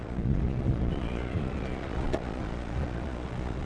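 Wind buffeting the camera microphone, a steady rumble, with one sharp click a little past the middle.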